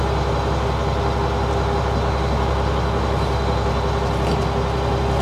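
Fishing boat's diesel engine running steadily at a constant low drone. It cuts off abruptly just before the end.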